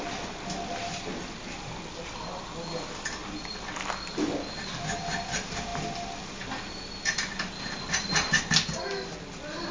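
Light metallic clicks and clinks of cylinder head nuts being set on the studs and spun down by hand, with a few scattered clicks early and a quick run of clicks near the end.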